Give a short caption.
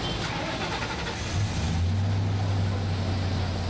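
Vehicle engine idling, a steady low hum.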